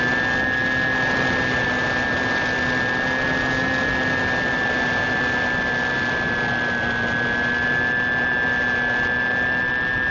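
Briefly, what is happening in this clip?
Electric motor and propeller of a HobbyKing Sky Eye FPV plane whining steadily in cruise flight, heard from the onboard camera with rushing air noise.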